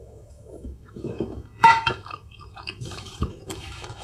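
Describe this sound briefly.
Close-up eating sounds.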